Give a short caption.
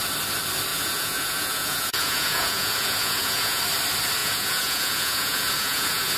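Band saw resawing a teak plank lengthwise: the steady, bright rushing noise of the running blade cutting through the wood.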